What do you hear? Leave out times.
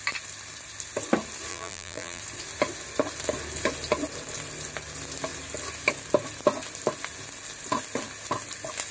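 Chopped onion and garlic sizzling in oil in a wok, with a wooden spatula scraping and clicking against the pan as it stirs, in two spells of stirring.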